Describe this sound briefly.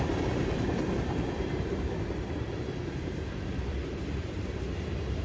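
Freight train cars rolling past: a steady rumble of steel wheels on the rails from a string of boxcars, tank cars and covered hoppers.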